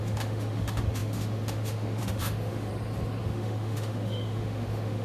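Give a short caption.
Steady low hum of a room fan running.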